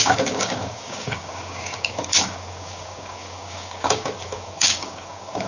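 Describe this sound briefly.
Hard plastic K'nex pieces clicking and clattering as they are handled and fitted onto a toy car: scattered sharp clicks.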